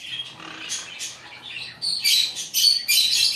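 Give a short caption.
A cageful of small birds chirping and twittering together in rapid, high-pitched bouts.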